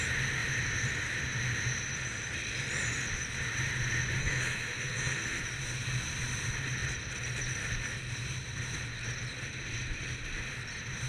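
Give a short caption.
Wind rushing over a body-worn action camera's microphone while skis hiss and scrape over hard-packed snow during a downhill run.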